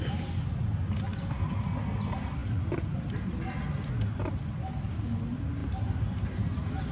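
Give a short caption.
Outdoor ambience around a troop of long-tailed macaques: scattered light crackles and a few short, faint calls over a steady low rumble.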